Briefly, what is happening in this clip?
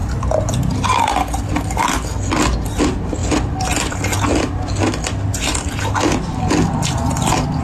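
Hard clear ice cubes crunched between the teeth: many sharp, irregular cracks in quick succession.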